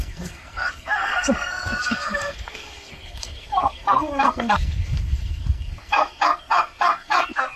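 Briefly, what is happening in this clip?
Domestic fowl calling.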